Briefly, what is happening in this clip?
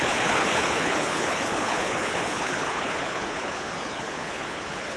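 Ocean waves breaking.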